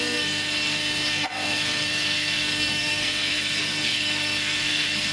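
Dense, steady rasping noise with a few unchanging tones held underneath, dipping out for an instant about a second in.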